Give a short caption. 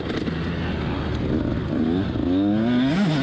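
KTM SX 125 two-stroke single-cylinder motocross engine under hard riding. The revs climb and fall back over and over as the bike is ridden through the gears.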